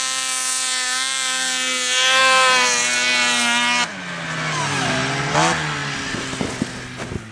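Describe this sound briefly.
Snowmobile engines. A nearby sled runs steadily and revs up.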